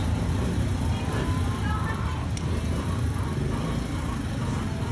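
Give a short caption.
Background chatter of voices over a steady low rumble of vehicle engines running.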